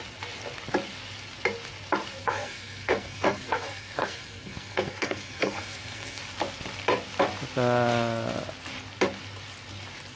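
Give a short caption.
Sliced red onion and garlic sizzling in hot oil in a nonstick frying pan.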